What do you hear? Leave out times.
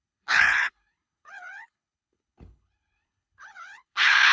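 A free-flying pet parrot screeching.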